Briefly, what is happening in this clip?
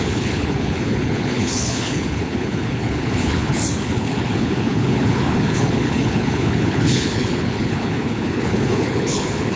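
Freight train of rail tank wagons rolling past at speed: a steady, loud rumble of wheels on rail, with brief high squeals from the wheels now and then.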